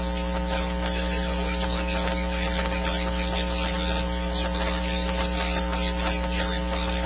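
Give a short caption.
Steady electrical mains hum with a buzzing stack of overtones over a background hiss, unchanging in level.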